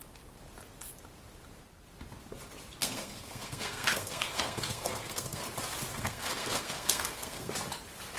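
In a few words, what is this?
rustling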